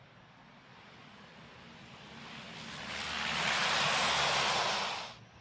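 C-130 Hercules four-engine turboprop transport growing steadily louder to a peak as it passes, then cutting off suddenly near the end.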